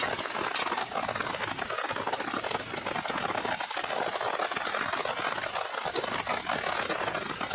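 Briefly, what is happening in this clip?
Steady rain falling on the forest with a wood campfire crackling.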